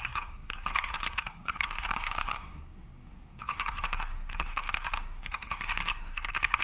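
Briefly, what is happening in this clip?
Typing on a Dareu EK807G wireless mechanical keyboard with Dareu Brown tactile switches lubed with Krytox 205g0 and modded stock stabilizers.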